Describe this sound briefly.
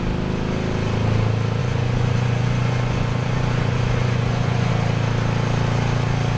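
Heavy engine running steadily at a constant speed.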